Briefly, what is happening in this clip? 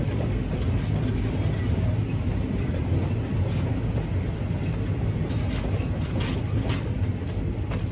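Steady low rumble of a train rolling along, heard from aboard a passenger car, with scattered light clicks and knocks from the running gear.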